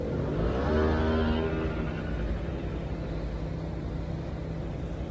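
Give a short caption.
Steady low engine hum of traffic idling at a red light.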